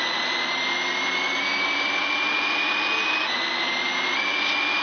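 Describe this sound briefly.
Simulated vehicle drive sound from a phone speedometer app.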